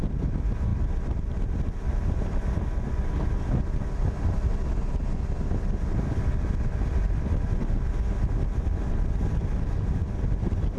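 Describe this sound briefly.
Fishing boat underway across open water: its outboard motor runs steadily under way, mixed with wind buffeting the microphone.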